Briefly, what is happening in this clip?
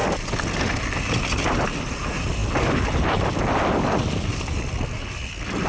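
Wind buffeting an action camera's microphone as a Whyte G-170 mountain bike rides down a loose dirt and gravel trail, with tyres crunching and irregular knocks and rattles as the bike goes over bumps and stones.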